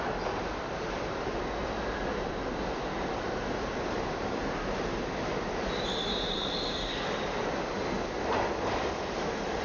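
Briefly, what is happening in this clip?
An R68 subway train entering an underground station, its steel wheels rumbling and clattering on the rails.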